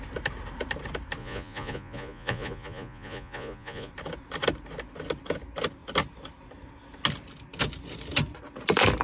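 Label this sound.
car chime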